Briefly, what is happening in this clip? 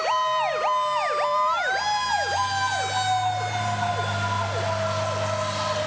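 Steady hiss of rain on wet pavement.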